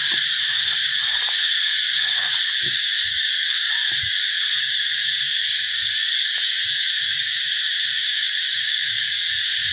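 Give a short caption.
A steady, loud insect chorus: an even high-pitched hiss with no pauses.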